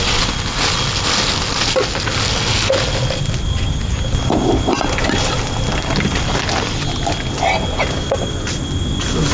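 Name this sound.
knife chopping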